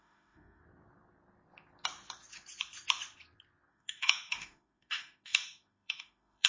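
Kitchen dishes and metal utensils clinking and clattering in several short bursts of sharp knocks.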